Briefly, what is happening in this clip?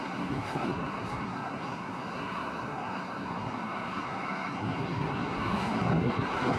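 Steady drone of diesel engines and machinery running on a working sand dredger.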